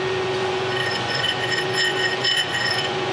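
Steel scraped against the edge of a plasma-cut steel part to knock off stubborn dross: intermittent high metallic squeals from about half a second in until near the end, over a steady shop hum with a constant tone.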